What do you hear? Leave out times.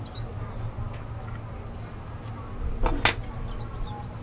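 Hardwood joint pieces knocking against each other as they are handled and fitted together.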